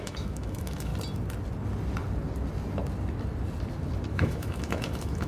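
Sodium reacting violently with water in a bucket: scattered sharp pops and crackles as the burning metal spits, over a steady low background noise.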